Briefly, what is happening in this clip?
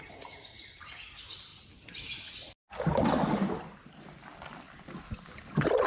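Water splashing and gurgling beside a canoe in several bursts, as from paddle strokes.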